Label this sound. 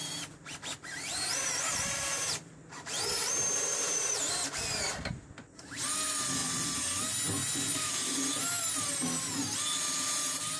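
power tools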